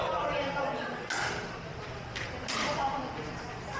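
Pickleball paddles hitting a plastic ball in a rally: two sharp pops about a second and a half apart, with a fainter tap just before the second one. Each pop echoes briefly in the indoor court.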